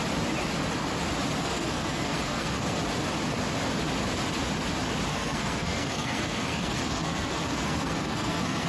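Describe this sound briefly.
Fast-flowing alpine river running high, a steady low rushing of water with no breaks.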